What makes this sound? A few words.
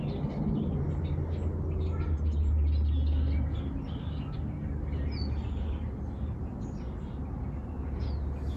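bird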